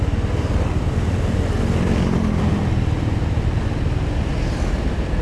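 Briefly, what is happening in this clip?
Motorcycle engine running under way, heard through a helmet-mounted action camera, with a steady low rumble.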